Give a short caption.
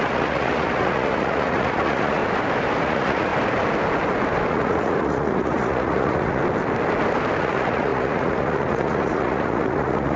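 RC model plane's motor and propeller running steadily through the flight, picked up by the camera on board, with wind rushing over the microphone.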